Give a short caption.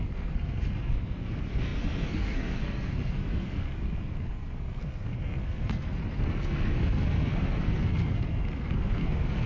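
Wind buffeting the microphone of a small camera mounted on an EasyStar RC plane in flight.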